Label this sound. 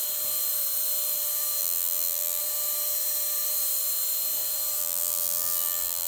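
paint sprayer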